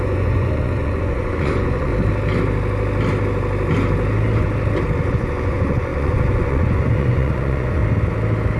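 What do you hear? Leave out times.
Diesel engines of a JCB 3DX backhoe loader and a Mahindra tractor running steadily close by while the backhoe digs and loads soil into the tractor's trolley.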